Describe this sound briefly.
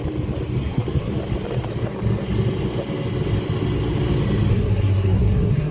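A 2009 Nova Bus city bus in motion, heard from inside the passenger cabin: a steady low rumble of engine and road noise. The engine's pitch and loudness rise and fall as the bus speeds up and slows.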